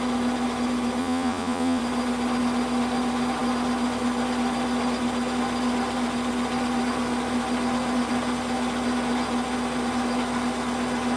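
Warco metal lathe running steadily, a steady hum with hiss from its motor and gearing, while the turning tool takes a light skim cut along the outside of an aluminium workpiece.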